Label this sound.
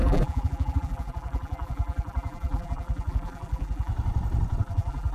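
motorcycle engine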